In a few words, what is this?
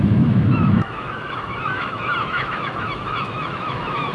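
bird flock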